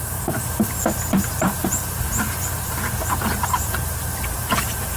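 Water in a plastic bucket splashing and plinking as a toddler dips his head into it: a quick run of small splashes in the first two seconds and two more near the end.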